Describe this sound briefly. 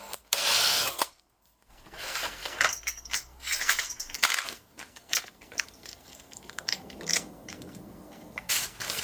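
A power drill running in short loud bursts, boring and countersinking holes in a steel plate held in a vise.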